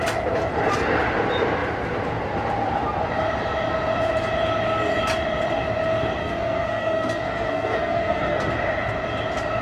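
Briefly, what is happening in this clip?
E233-series electric commuter train running along the line, heard from on board: a steady whine with clicks of the wheels over rail joints.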